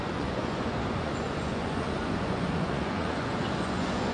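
Steady rumble of city traffic and engines, with no distinct events.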